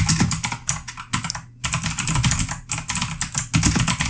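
Typing on a computer keyboard: a quick, uneven run of key clicks, with a short pause about one and a half seconds in.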